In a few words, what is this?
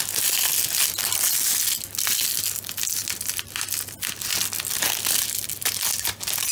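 aluminium foil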